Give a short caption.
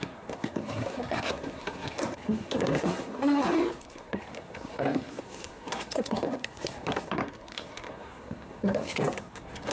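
Cardboard box and packing material rustling, scraping and knocking as a compact kitchen water heater is pulled out of its shipping box and set on a table, in a series of irregular knocks and scrapes.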